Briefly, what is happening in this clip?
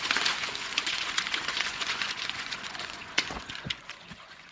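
Running water of a stream.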